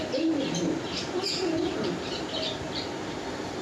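A pigeon pecking at wheat grains in a plastic bowl: a busy run of short, grainy clicks. Soft pigeon cooing comes and goes underneath.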